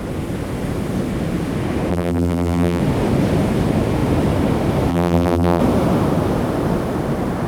台東縣大武鄉, Taiwan - Sound of the waves
at the beach, Sound of the waves
Dawu Township, 台9線145號, 28 March 2018, 09:01